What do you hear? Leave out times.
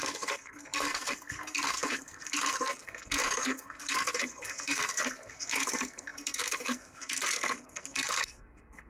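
Hand water pump worked in quick strokes.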